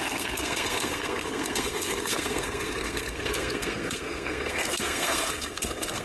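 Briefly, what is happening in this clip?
Shallow stream water trickling and sloshing while hands pat and press wet mud.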